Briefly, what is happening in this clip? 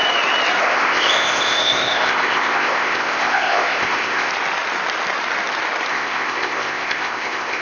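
A large congregation applauding, with a few short shouts and cheers over the clapping.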